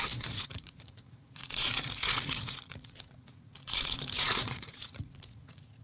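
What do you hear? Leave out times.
Trading card pack wrappers being torn open one after another.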